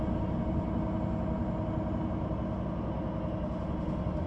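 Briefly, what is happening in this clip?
Solaris Urbino 18 III articulated bus under way: its upright DAF diesel engine and Voith automatic gearbox run steadily, with whining tones that drift up and down in pitch as the bus changes speed.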